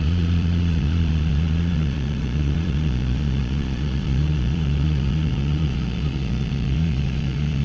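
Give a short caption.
Piper PA-28 Warrior's four-cylinder piston engine and propeller droning steadily in cruise, heard inside the cabin with a constant rush of air over the airframe.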